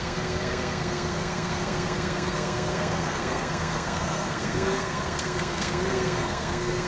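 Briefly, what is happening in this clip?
Syn-Trac system tractor's engine running steadily.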